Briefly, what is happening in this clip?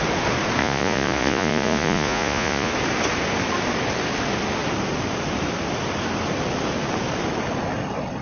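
Waterfall crashing into a plunge pool, a steady rush of water.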